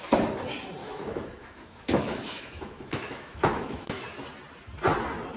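Four sudden thuds, each with a short echoing tail, about a second and a half apart: boxing-glove punches landing in a large, hard-walled locker room.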